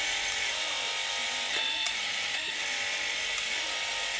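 Electric hydraulic pump running steadily, powering a HYTORC Avanti 3 hydraulic torque wrench on a bolt. A single sharp click about two seconds in comes from the wrench cycling.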